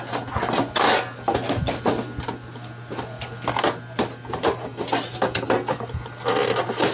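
The screws and sheet-metal top cover of a DB Audio karaoke amplifier being worked off: a run of irregular metallic clicks, scrapes and rattles as the case is opened.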